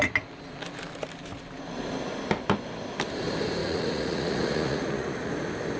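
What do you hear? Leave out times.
Water poured into a metal kettle and clinks and clicks as the kettle is set on a portable two-burner gas stove.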